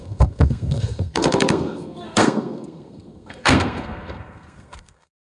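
Gunfire in a firefight: scattered sharp shots, a rapid burst of about six shots about a second in, then two heavy reports with long echoing tails, the last near four seconds. The sound cuts off abruptly near the end.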